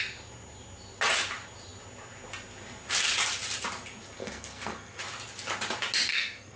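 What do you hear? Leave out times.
Irregular bursts of rustling with sharp clicks and knocks: paper being handled, and a plastic bowl on a tiled floor as a dog noses the paper out of it.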